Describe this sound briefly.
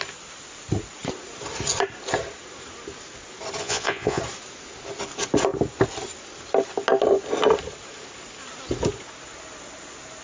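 Large kitchen knife cutting peeled potatoes on a wooden board.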